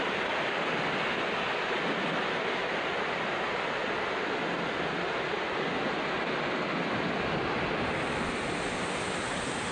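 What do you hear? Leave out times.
Mountain stream rushing and splashing over granite cascades into rock pools, a steady, loud wash of water.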